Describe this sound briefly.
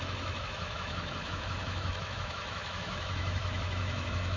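Ford 7.3-litre Power Stroke turbo-diesel V8 idling steadily.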